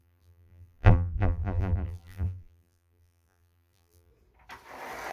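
Sliding wardrobe door being pushed: a loud knock about half a second in with a short rattle after it, then the door rolling along its track near the end.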